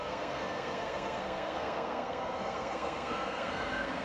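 Boeing 737-800's CFM56-7B turbofan engines at takeoff power on the takeoff roll: a steady, loud rush of jet noise with a faint whine slowly rising in pitch.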